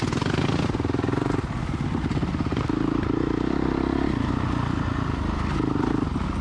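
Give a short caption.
Dirt bike engine heard up close from the bike being ridden, running continuously. Its pitch rises and falls as the throttle opens and closes, with short dips between pulls.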